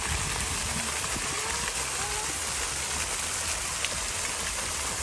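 Garden pond fountain, its jet of water splashing steadily onto the pond surface as an even rushing hiss, over a low rumble and faint distant voices.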